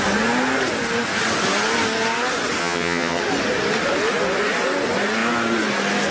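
Several racing snowmobile engines revving at once, their overlapping pitches rising and falling as the sleds accelerate and back off through the turns, over a steady rushing noise.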